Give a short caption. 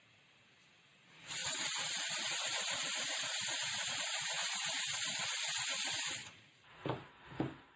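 A wooden panel rubbed back and forth by hand, face-down on a sheet of sandpaper laid flat on the bench, giving a steady raspy hiss in three long spells with short pauses between them.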